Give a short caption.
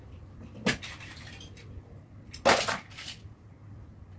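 Small plastic toys clattering as they are picked up and dropped back onto a pile on a hard floor: three short clatters.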